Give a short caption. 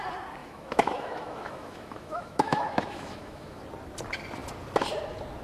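Tennis rally.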